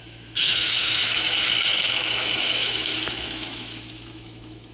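Thick blended mixture poured from a blender jar into a metal pot on the stove: a pouring, splashing stream that starts suddenly about half a second in, runs steadily, then tapers off as the pour thins out.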